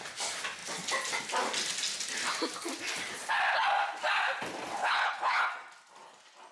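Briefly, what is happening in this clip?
A Boston terrier barking and yipping.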